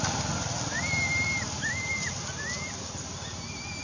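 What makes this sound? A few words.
monkey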